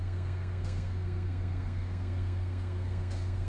Taipei Main Station - Railway platforms